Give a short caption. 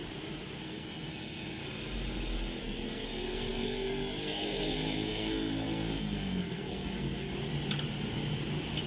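Road traffic passing close by, engine notes rising and falling as vehicles go by. Now and then a sharp knock of a cleaver chopping on a cutting board cuts through.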